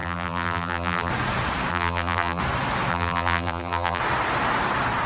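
Steady road traffic noise from vehicles on the highway, with a low engine hum underneath.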